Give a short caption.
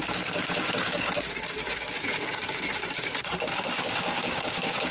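A 1935 Singer 66K sewing machine running steadily, its needle mechanism making a rapid, even clatter of stitches.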